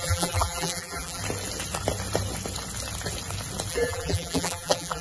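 Tempering frying in hot oil in a steel pan: green chillies with mustard seeds, chana dal and urad dal, giving a steady sizzle with many small pops and crackles. A steel spatula scrapes and stirs against the pan now and then.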